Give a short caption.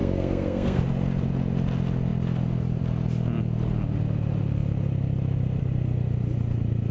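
Motorcycle engine running under way.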